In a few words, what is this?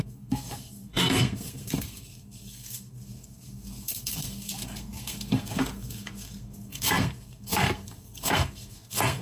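fork and knife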